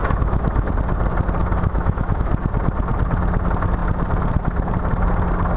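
Robinson R22 helicopter's piston engine and two-blade rotor running steadily, heard from inside the cockpit during a slow, steep descent to the runway. A low, steady hum joins the drone about halfway through.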